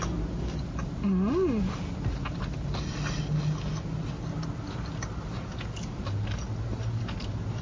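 A person chewing a mouthful of soft biscuit with small wet clicks of the mouth, and a short hummed 'mmm' that rises and falls in pitch about a second in.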